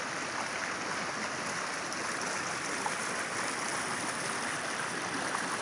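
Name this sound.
waterfall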